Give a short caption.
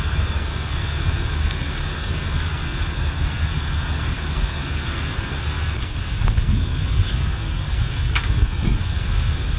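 Car driving, heard from inside the cabin: a steady low road and engine rumble, with a few short sharp clicks.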